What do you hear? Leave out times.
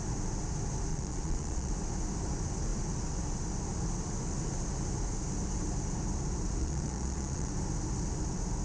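Cabin noise inside a Pilatus PC-6 Porter in a descent: the steady drone of engine and propeller with rushing air and a high, even whine over it.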